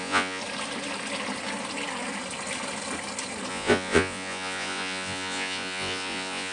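Water running steadily, with a few sharp knocks: one about half a second in and two close together around four seconds in.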